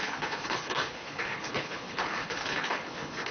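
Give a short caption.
A cat's claws raking and picking at the sisal of an arched scratcher toy: irregular scratchy rasps and clicks.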